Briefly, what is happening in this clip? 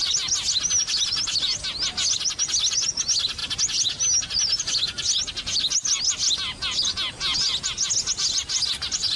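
Many small songbirds chirping and trilling at once, fast and high-pitched, overlapping without a break: a bird-lure (pikat) recording made to draw small birds in.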